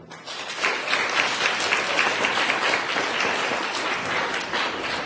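The singers' last held note ends just after the start. Audience applause then breaks out and carries on densely before thinning near the end.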